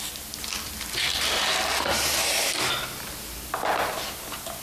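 Bubble wrap and plastic packaging crinkling as parts are lifted out, with a few sharp clicks of clear acrylic pieces knocking together and being set down on the bench. The crinkling runs from about a second in to near the three-second mark, and a last click comes about four seconds in.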